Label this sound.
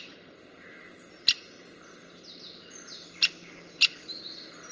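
woodpecker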